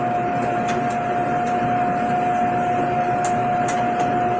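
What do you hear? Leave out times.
A steady, high-pitched electrical whine at one pitch over low background hiss, with a few faint clicks as cable connectors are handled and plugged into the back of a desktop computer.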